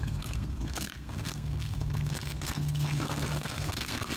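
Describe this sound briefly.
Monkeys feeding.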